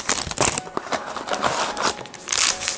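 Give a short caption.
Foil trading-card pack wrappers crinkling in irregular bursts as they are handled and torn open.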